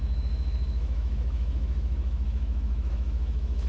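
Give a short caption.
Fishing boat's engine running steadily, a loud, even low rumble.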